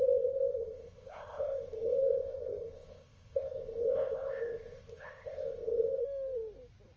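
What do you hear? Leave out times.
Ringneck dove cooing.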